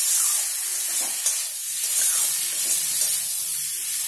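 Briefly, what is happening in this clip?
Boiled, fried potato pieces sizzling in hot oil and masala in a metal kadai, stirred with a metal spatula that scrapes the pan. A few knocks of the spatula come first.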